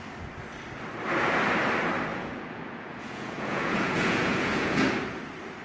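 Street traffic noise, with two vehicles passing by one after the other, each swelling and fading over about a second and a half.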